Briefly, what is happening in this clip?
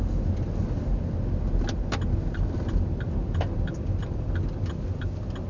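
Road and engine noise inside a car's cabin, fading as the car slows to pull over.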